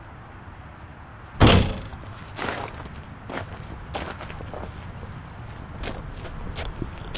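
A car's boot lid slams shut about one and a half seconds in, followed by footsteps on a dirt track, about one step a second.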